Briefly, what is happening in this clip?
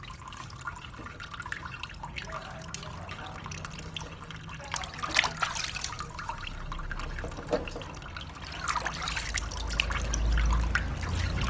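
Tap water running into a stainless steel sink and splashing over vegetables as they are rinsed by hand, with frequent short splashes and knocks as the produce is handled.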